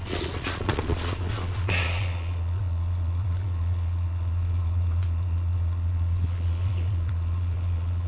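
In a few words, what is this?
clothing rustle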